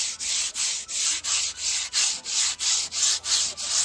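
Hand sanding block with sandpaper rubbed back and forth over an old wooden tabletop, in even strokes about four a second. The old finish is being sanded off before the table is repainted.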